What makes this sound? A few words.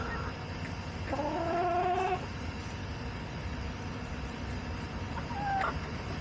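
chicken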